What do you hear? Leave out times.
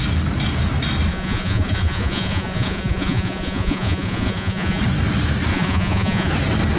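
Freight cars of a long CSX train rolling past a grade crossing, heard from inside a car: a steady low rumble of wheels on rail with frequent clicks from the wheels and couplings.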